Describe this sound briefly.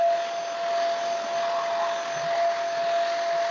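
Hitachi drum vacuum cleaner running steadily, a constant motor whine over the rush of suction.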